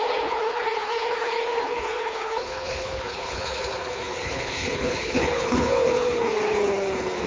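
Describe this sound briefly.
Turismo Carretera race car engines running hard on the circuit, their pitch slowly rising and falling as the cars pass.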